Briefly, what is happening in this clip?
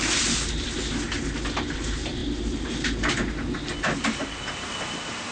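Scattered light clicks and knocks of equipment being handled.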